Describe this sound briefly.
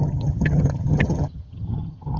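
River water sloshing and crackling around a camera plunged underwater.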